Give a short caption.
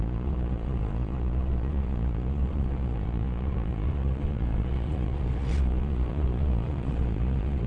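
Twin-engine wide-body jet airliner on final approach with its landing gear down, its engines a steady low rumble.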